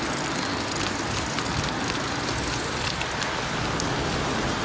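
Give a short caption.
Bicycle rolling along a wet path: steady tyre noise on the damp surface, with a few sharp clicks from bumps along the way.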